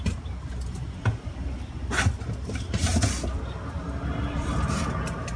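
Camera handling noise: scattered knocks, clicks and rubbing as the camera is moved about and repositioned, with a brief hissy rustle near the middle, over a steady low outdoor rumble.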